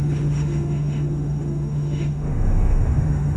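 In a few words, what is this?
boat engine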